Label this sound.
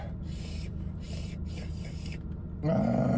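breathing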